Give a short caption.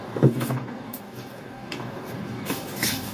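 Steel and stainless parts clinking and knocking as a cylindrical penetrator body is handled and set on a hull fitting, over a steady background noise.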